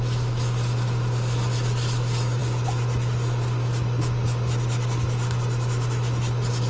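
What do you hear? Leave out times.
Ink blending tool's foam pad rubbed in short scratchy strokes over a paper tag.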